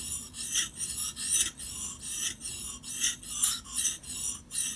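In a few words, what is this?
whetstone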